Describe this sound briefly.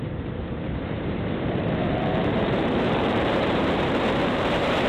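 Airflow rushing over the microphone of a camera mounted on an unpowered Grunau Baby glider in aerobatic flight.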